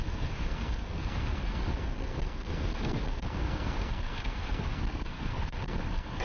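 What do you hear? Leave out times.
Wind buffeting a helmet-mounted GoPro's microphone while cycling along a road: a loud, steady low rumble.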